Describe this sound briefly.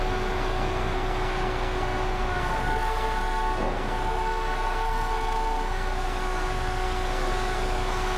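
Truck engine running with the side-tipper's hydraulics engaged, giving a steady whine over a low rumble as the front trailer tips its load of raw sugar.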